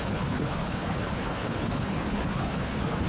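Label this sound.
waterfall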